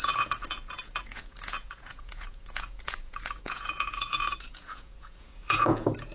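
Small metal parts of a brass padlock clinking and rattling as it is taken apart with a Phillips screwdriver, its shackle and core coming out of the body. There are two sharper knocks about five and a half seconds in.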